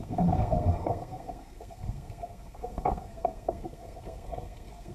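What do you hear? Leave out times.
Muffled underwater sound through a camera housing at a shark-cage float: water surging and sloshing over a steady hum, with a few sharp knocks and heavier surges.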